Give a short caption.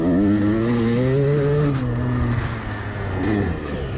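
Yamaha 250 two-stroke dirt bike engine revving up hard and backing off again and again as it is ridden, heard close from the bike.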